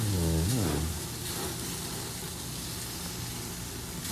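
Salmon fillets sizzling on the grates of a gas grill, a steady hiss that flares briefly near the end as a fillet is lifted and turned with tongs.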